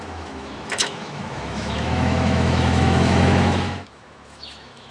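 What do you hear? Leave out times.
Ratchet clicking and metal tools clinking on a Toyota Tacoma's upper ball joint nut, scattered sharp clicks over a low steady hum.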